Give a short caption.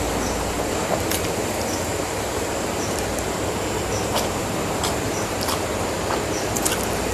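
Close-miked eating sounds of mutton curry and pulao eaten by hand: sparse short clicks of chewing and lip-smacking, about half a dozen, over a steady hiss.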